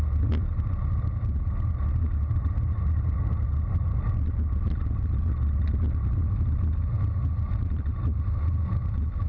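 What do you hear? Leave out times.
Wind rushing over a GoPro microphone during a fast bicycle descent: a loud, steady low rumble.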